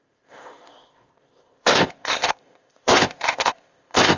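Pump-action 12-gauge shotgun, a Rock Island All Gen 12, fired three times about a second apart. Between shots the pump is worked back and forward with two sharp clacks.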